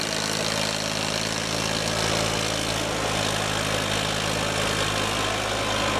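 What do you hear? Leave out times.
Farmtrac 6050 4x4 tractor's diesel engine running at a steady pitch while pulling a loaded trolley.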